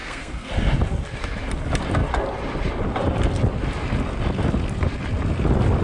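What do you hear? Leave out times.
Wind buffeting the microphone during a mountain-bike ride, coming in gusts, with scattered sharp clicks and rattles.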